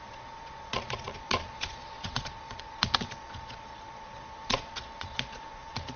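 Computer keyboard keys being typed slowly, in short irregular runs of clicks starting about a second in.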